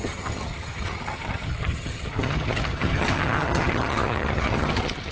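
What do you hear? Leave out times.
Wind buffeting the microphone over a low rumble while riding a rough trail.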